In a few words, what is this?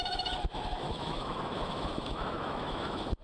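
bicycle brakes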